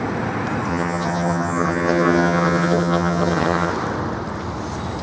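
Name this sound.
robot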